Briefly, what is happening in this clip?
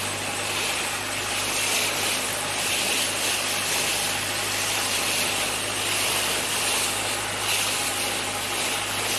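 Longtail boat's engine running steadily underway, a low drone, under a constant rush of wind and water against the moving hull.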